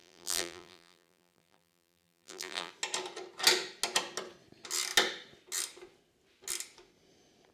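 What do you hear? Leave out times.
Ratchet wrench tightening bolts on a CNC machine's fourth-axis mounting bracket: runs of quick ratcheting clicks, each stroke a short burst, broken into three main spells by brief pauses.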